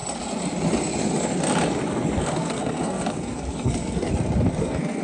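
A steady low rumble heard from a helmet camera on a moving chairlift, with a couple of faint knocks near the start.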